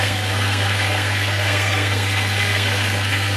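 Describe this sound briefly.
Kitchen tap running hot water into a plastic bowl of rice as the rice is washed.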